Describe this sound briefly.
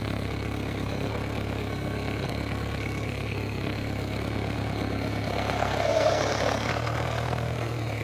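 Motorcycle engine idling steadily, with two brief swells in level.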